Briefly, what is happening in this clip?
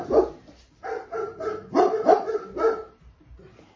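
German Shepherd dogs barking.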